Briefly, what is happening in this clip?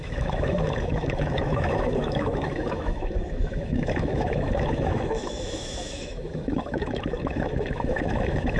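Scuba regulator breathing heard underwater.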